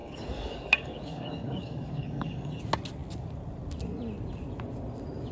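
Two sharp taps of a tennis ball, about a second and two and a half seconds in, over a low outdoor background with faint bird chirps.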